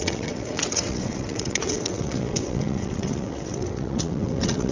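Bicycle riding noise: a steady low rumble of wind and rolling tyres on the microphone, with scattered sharp clicks and rattles.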